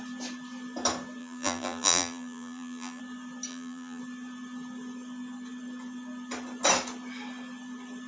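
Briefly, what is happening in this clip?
Scattered metallic clanks and clatters of hand tools and parts being handled and set down, about a dozen knocks spread irregularly.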